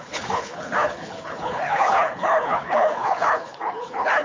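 Hunting dogs on a wild boar hunt, barking and yelping in quick repeated calls, about two a second.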